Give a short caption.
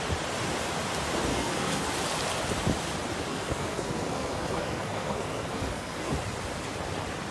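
Ocean surf breaking and churning against a rocky shore.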